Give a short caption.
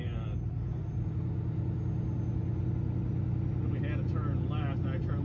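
Truck engine running steadily while driving, heard from inside the cab, with road noise.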